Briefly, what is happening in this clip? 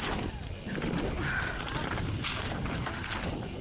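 Mountain bike riding fast down a dirt trail: tyres rolling over packed dirt and dry fallen leaves, with many sharp rattles and knocks from the bike over bumps.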